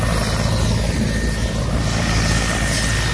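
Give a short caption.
Mil Mi-8-family twin-turbine helicopter running on the ground with its rotors turning: a steady low rotor drone under a high, even turbine whine.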